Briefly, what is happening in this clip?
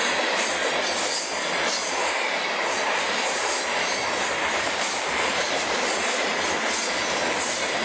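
Freight train of long boxcars rolling past close by: a steady, loud rush of steel wheels on rail that does not let up.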